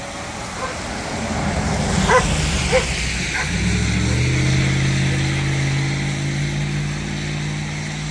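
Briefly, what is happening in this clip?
A car going by.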